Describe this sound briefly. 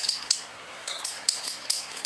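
A flint striker squeezed over and over, its flint scraping to throw sparks at the gas bubbling off a cut-open lithium polymer cell in water. It makes runs of rapid, sharp clicks with short pauses between, over a steady fizzing hiss from the cell reacting in the water.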